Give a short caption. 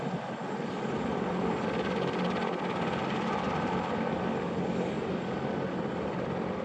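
Bell 412 helicopter's twin turbine engines running on the ground with the rotors turning, a steady turbine whine over rotor and exhaust noise.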